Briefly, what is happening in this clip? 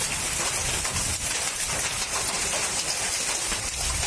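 Hailstorm: hail and heavy rain pelting down steadily, a dense hiss of many small impacts.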